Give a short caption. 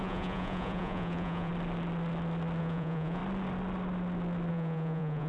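Acura RSX Type-S's K20A2 2.0-litre four-cylinder heard from inside the cabin, pulling hard on track.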